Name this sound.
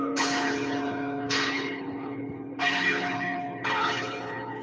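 church bells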